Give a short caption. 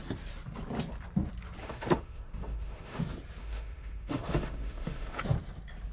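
Scattered knocks and bumps of objects being handled.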